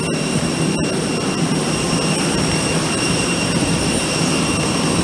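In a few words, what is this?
jet aircraft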